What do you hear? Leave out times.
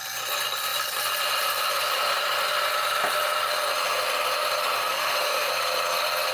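A Turin DF64 espresso grinder fitted with Gorilla Gear burrs grinds a dose of coffee beans. A few light clicks and knocks come first.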